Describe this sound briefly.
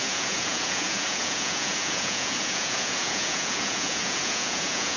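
Steady rushing water.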